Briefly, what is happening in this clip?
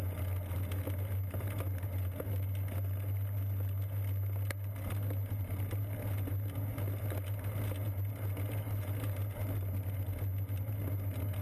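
Steady, loud low rumble of road vibration and wind picked up by a seat-post-mounted GoPro Hero 2 in its housing as the bicycle rolls along.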